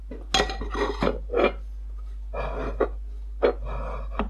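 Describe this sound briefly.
Steel marking-out tools and a stainless plate handled on a cast-iron surface plate.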